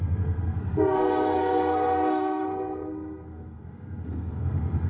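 Norfolk Southern switcher locomotive's air horn sounding one long blast, starting about a second in and lasting about two and a half seconds, over the steady low rumble of the passing locomotive.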